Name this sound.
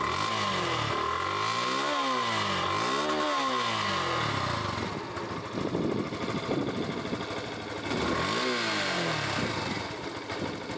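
motorcycle engine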